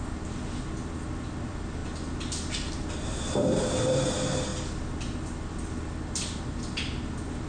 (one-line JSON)
{"title": "Martin Buber St, Jerusalem - A Shelter at Bezalel Academy of Arts and Design", "date": "2019-03-25 14:50:00", "description": "A Shelter at Bezalel Academy of Arts and Design.\nRoom tone, some quiet sounds.", "latitude": "31.79", "longitude": "35.25", "altitude": "805", "timezone": "Asia/Jerusalem"}